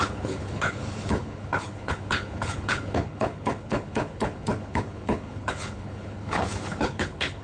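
Chinese cleaver chopping through roast meat and bone on a thick wooden chopping block: a run of sharp chops, a couple of slower ones first, then about three a second, with a short break a little past the middle.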